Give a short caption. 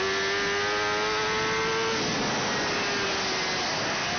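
Kawasaki Ninja ZX-10R's inline-four engine at racing speed, heard on board over a constant rush of wind.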